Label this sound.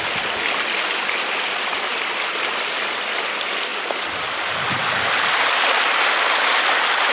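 stream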